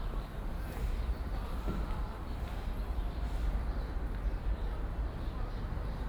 Penglai Park, Shanghai - in the park
Sitting in the park's entrance, Nearby residents into and out of the park, Binaural recording, Zoom H6+ Soundman OKM II